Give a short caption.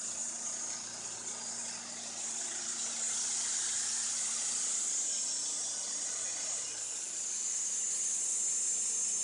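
Wood-Mizer LT15 bandsaw mill's Kohler Pro-15 petrol engine running under load as the band blade saws through a pine log, with a steady high-pitched whine from the blade.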